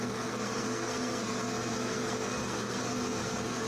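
Steady mechanical hum and hiss of a running appliance.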